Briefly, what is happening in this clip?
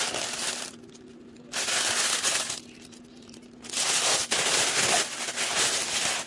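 Tissue paper rustling and crinkling in repeated bursts as hands push through it and lift it aside.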